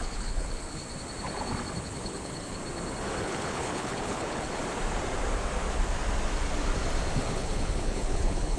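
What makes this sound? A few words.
ocean waves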